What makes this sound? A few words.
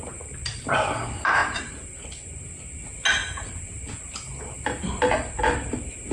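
slurping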